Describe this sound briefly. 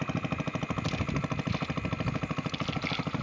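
A small engine running steadily at idle-like speed, its firing a fast, even low pulse.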